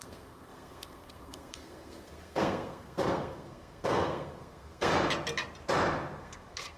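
Hand tools working on exhaust manifold bolts under a pickup: five loud knocks, each with a short ringing tail, then a quick run of small ratchet clicks near the end.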